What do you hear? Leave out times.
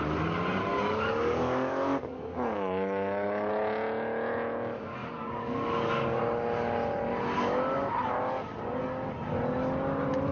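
1978 Mercedes-Benz 450SLC's 4.5-litre V8 revving hard on a drift run, its pitch rising and falling with the throttle, with the tyres squealing as the car slides.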